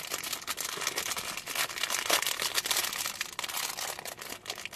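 Plastic candy wrapper crinkling in a dense run of crackles as hands pull it open.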